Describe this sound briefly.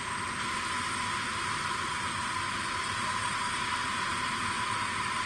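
Aircraft auxiliary power unit running steadily: a rushing hiss with a constant high whine on top.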